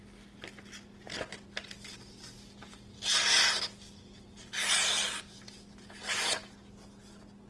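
Folding knife's satin Elmax blade slicing paper in about six short, hissing strokes with pauses between them. Each cut is clean and quick, the sign of a keen factory edge.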